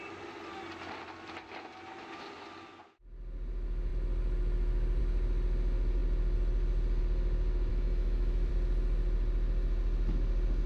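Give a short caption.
Wheeled excavator diesel engines running steadily and close by, with an even low drone.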